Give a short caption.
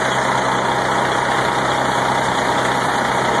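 Fire engine's diesel engine running steadily at the scene, a constant low hum under heavy mechanical noise.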